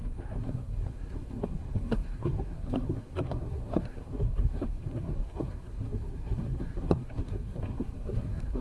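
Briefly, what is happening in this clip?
Wind buffeting the microphone as a steady low rumble.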